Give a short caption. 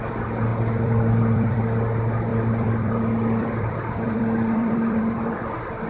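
R160A-2 subway train standing at the platform, its onboard equipment giving a steady hum over a hiss.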